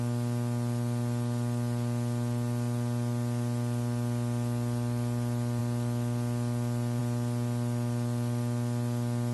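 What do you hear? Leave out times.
Steady electrical hum with a stack of even overtones, unchanging throughout, on an otherwise quiet broadcast audio feed.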